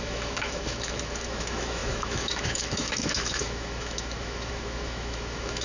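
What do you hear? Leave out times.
Metal dog-collar tags jingling in irregular bursts as the dog moves about.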